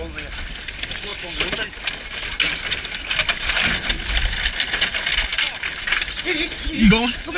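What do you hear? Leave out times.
Scrap strips and crushed drink cans rattling and crackling irregularly as terriers dig and hands pull the debris aside, with a few short calls.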